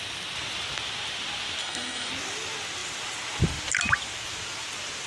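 Steady rain falling, an even hiss. About three and a half seconds in, a brief cluster of loud knocks.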